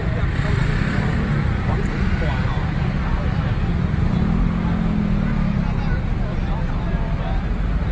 Zhongxiao E. Rd., Taipei City - protest
Packed with people on the roads to protest government